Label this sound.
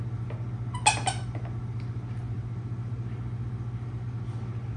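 child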